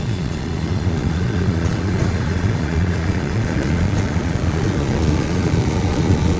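ER9M electric multiple unit pulling into a station past the platform: a steady low rumble of wheels and running gear with occasional light clicks over the rails. A steady tone comes in about three and a half seconds in.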